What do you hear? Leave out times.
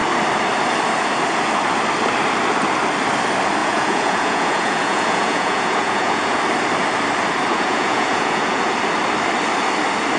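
Creek rapids rushing steadily over rocks, a constant, even roar of white water.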